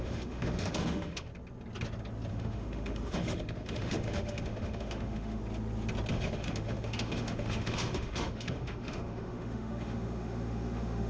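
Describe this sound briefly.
CAT 304 mini excavator running steadily while it works dirt, with frequent short clanks and scrapes from the bucket and machine.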